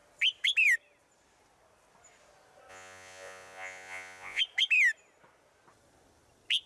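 Red-whiskered bulbul, a female calling to males, gives three short calls about two seconds apart. Each call is a quick run of two or three sharp notes that sweep down in pitch.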